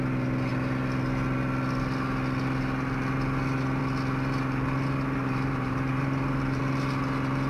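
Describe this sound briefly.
Fiat 1180 DTH tractor's six-cylinder diesel engine running steadily under load while pushing a snow plow, heard from inside the cab.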